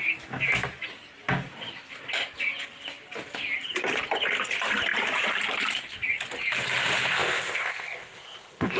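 Water splashing and sloshing in a concrete cattle trough, with a few sharp knocks.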